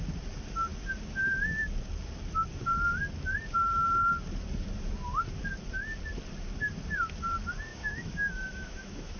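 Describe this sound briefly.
A person whistling a wandering tune of short notes that slide up and down, over the steady low rumble of a car driving on a wet road, heard inside the car.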